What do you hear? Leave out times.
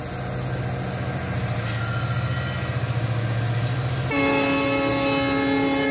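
WDP4B diesel locomotive, with its EMD two-stroke engine, approaching and passing at speed.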